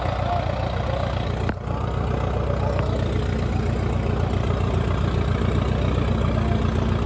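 International Harvester 8-16 Junior tractor's four-cylinder engine running steadily with an even, rapid beat, belted to a Baker fan for a load run.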